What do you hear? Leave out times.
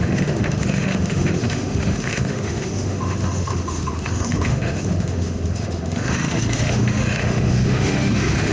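Motorcycle engine running while riding, mixed with a broad rush of wind and road noise over the phone's microphone.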